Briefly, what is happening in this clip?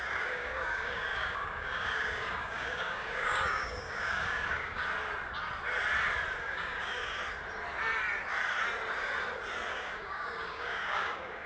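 Many birds calling at once in a steady, dense chorus, with a few thin high notes now and then.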